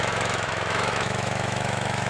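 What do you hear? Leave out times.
Small air-cooled go-kart engine running as the kart drives off.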